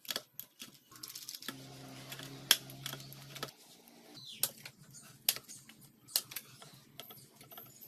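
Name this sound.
angle grinder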